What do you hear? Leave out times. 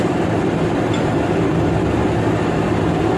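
Steady mechanical hum of a large workshop, with a few sharp metallic clinks as small steel parts are handled at a bench vise.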